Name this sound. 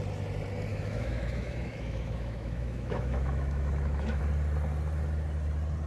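diesel engine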